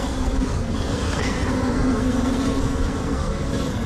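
A large honeybee colony buzzing in an opened brood box: a steady, even hum of many bees.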